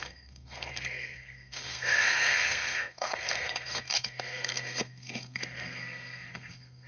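A metal tool scraping and gouging into crumbly quartz-vein rock and soil, with a louder stretch of scraping about two seconds in. A few sharp clinks of metal striking stone follow between about three and a half and four and a half seconds in, the loudest sounds here.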